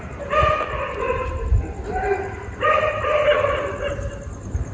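Dogs howling at night: long, drawn-out cries that start about half a second in, about two and a half seconds in, and again near the end, sometimes overlapping.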